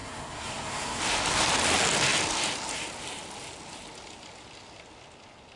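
Vintage Koga Miyata Roadrunner racing bicycle passing by very fast: a rushing noise that swells to a sharp peak about one and a half seconds in, then fades away.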